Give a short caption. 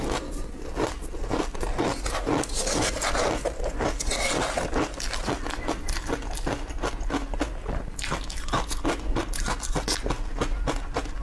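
Close-up chewing of dense reshaped ice coated in milk powder: a rapid, irregular run of crisp crunches and crackles, with a metal spoon scraping a stainless steel bowl.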